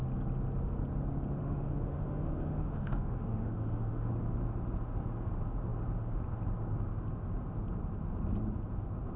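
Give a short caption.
Toyota MR2 AW11's mid-mounted engine, heard from inside the cabin, running hard at track speed over road and wind noise.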